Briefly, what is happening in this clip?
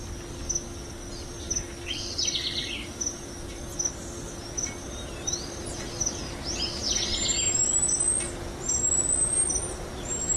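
Tropical forest ambience of insects and birds.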